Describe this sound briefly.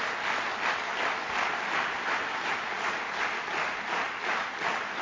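Large audience applauding.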